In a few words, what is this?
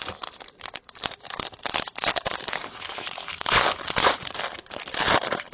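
foil wrapper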